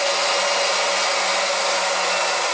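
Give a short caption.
Small electric transfer pump running steadily, pushing propylene glycol antifreeze through hoses into a hot-water heating system while air is purged from the loop.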